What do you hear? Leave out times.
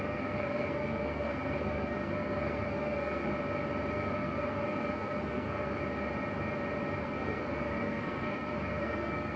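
A steady machine hum with a few faint high whining tones over it, unchanging in level.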